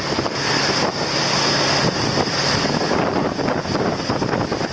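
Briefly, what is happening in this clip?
Motorboat engine running steadily at speed, with water rushing in the churning wake and wind buffeting the microphone.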